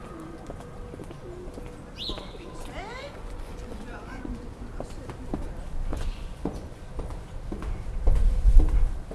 Rondje Tellegenbuurt, Amsterdam, Nederland - Hard versus Zacht / Hard versus Soft
(description in English below)
Dit gebied zit vol tegenstrijdigheden. Het ene moment sta je op een plein vol spelende kinderen, het andere moment bevindt je je in een oase van rust. Het hofje laat geluid van buiten nauwelijks toe.
This area is full of contradictions. One moment you'll find yourself on a square loaded with playing and screaming children, the other moment you're in an oasis of silence. The courtyard hardly allows any sounds from outside.
Amsterdam, The Netherlands, 27 September 2013